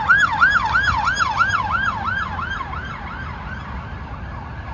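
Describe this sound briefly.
Emergency vehicle siren on fast yelp.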